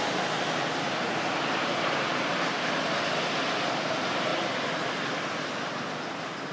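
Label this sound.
ambient noise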